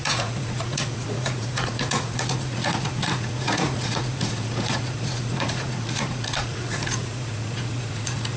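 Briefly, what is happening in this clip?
Scattered small clicks and taps of a screwdriver and wire ends being worked into the screw terminals of a 24 V DIN-rail power supply, with a low steady hum underneath.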